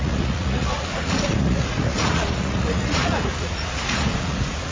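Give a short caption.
Fire engines' diesel engines running steadily in a low rumble, with indistinct voices of people around them and a few irregular clicks.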